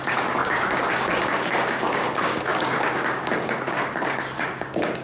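Audience applauding: many quick hand claps that start at once and die away shortly before the end.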